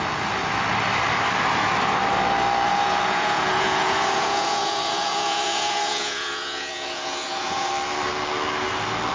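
Fire engine moving off through city traffic: steady vehicle running noise with a level whine. A car passes close about six and a half seconds in.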